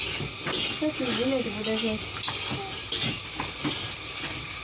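An aluminium cooking pot and kitchen utensils being handled, making a string of sharp, separate clinks and knocks. A short voice-like sound with a rising and falling pitch comes about a second in.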